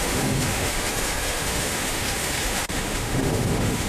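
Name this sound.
rain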